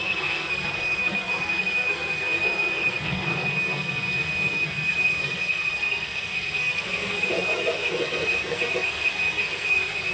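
A steady high-pitched whistle that comes on suddenly and holds one pitch, over a rushing hiss.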